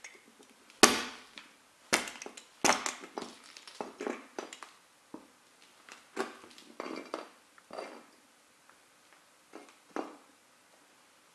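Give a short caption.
Sneakers stamping on a small toy truck with orange plastic parts and a metal cab: an irregular string of sharp cracks, crunches and clatters as the toy breaks apart under the soles.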